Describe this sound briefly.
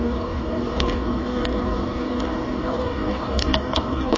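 Bicycle rolling on an asphalt trail: a steady hum and rumble of the tyres on pavement, with frequent small rattles and clicks as the bike goes over bumps.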